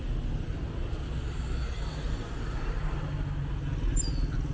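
Busy city street traffic: car and motorcycle engines running with tyre noise, a steady low rumble. A brief high squeak comes about four seconds in.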